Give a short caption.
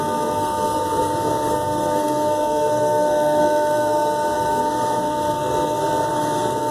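Komo VR510 Mach 1 CNC router's spindle running and its bit milling a sheet: a steady whine over the noise of cutting, with a few tones dropping in and out as the cut goes on.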